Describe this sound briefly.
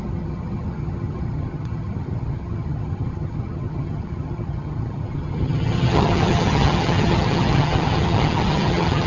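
A Shinkansen bullet train passing at full speed, heard from inside a stopped Shinkansen car over its low cabin hum.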